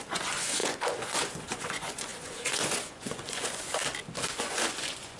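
Plastic wrapping crinkling and tearing as it is pulled off a cardboard blind box, in a string of irregular crackles and rustles.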